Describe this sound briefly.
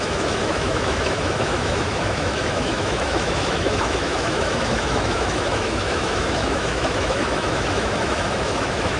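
Shallow mountain stream running steadily over a pebble and gravel bed, a constant rush of flowing water.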